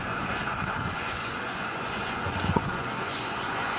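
Steady roar of the H-IIA rocket climbing on its main engine and strap-on solid rocket boosters, an even rumbling hiss, with one brief click about two and a half seconds in.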